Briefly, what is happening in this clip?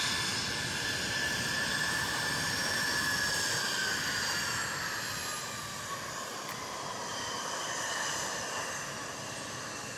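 Twin rear-mounted turbofan engines of a CRJ regional jet taxiing, a steady rumble with a high whine.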